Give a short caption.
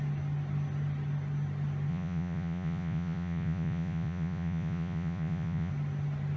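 Steady low hum of the pool's pump machinery running, driving churning water through a dog swimming pool.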